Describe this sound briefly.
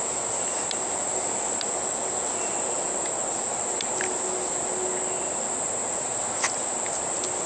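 Steady high-pitched insect chorus, like crickets, over the even rush of a flowing creek. A handful of sharp clicks break in at irregular moments.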